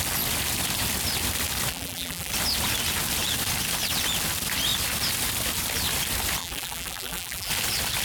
Park Avenue Fountain, Baltimore, MD, USA - Fountain and Birds
Recorded with onboard Zoom H4n microphones. The sound of one of the Park avenue fountains as well as some birds from a bird feeder nearby.